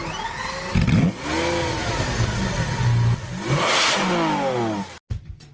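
Lamborghini Aventador's V12 being started: a rising starter whir, then the engine catches loudly about half a second in and is revved twice, pitch climbing and falling back each time. About five seconds in it cuts off abruptly and a drum beat starts.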